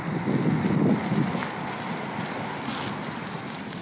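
Wind buffeting a phone's microphone outdoors: a steady rushing noise with heavier low gusts around a second in.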